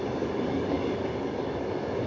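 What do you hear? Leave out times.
Double-deck InterCity passenger coaches rolling past as the train departs, with the steady running noise of wheels on rail.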